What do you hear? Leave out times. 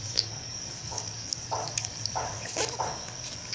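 Young gibnut (lowland paca) moving about in its wire cage.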